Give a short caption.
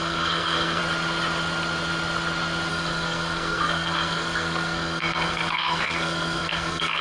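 A cat and a parrot at a plastic food bowl on a stone floor.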